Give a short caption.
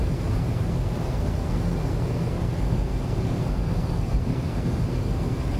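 Cabin noise of an Avro RJ100 taxiing: the steady low hum of its Lycoming LF507 turbofan engines at taxi power, heard from inside over the wing.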